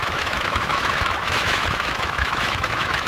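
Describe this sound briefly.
Motorcycle engine running with a steady rushing noise over it, unchanging throughout.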